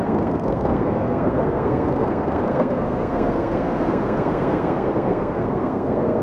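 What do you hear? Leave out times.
Steady rush of airflow over the camera microphone as the hang glider flies, an even, unbroken noise with no engine tone.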